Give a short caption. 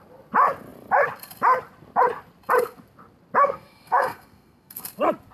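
A 14-month-old shepherd dog barks in excited bursts at a decoy agitating it during protection training.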